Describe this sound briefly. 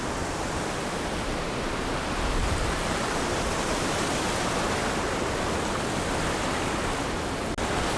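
Gulf surf breaking and washing up the beach, a steady rushing wash that swells louder a couple of times as waves come in.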